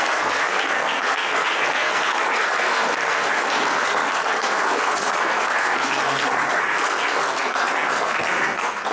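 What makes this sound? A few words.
applause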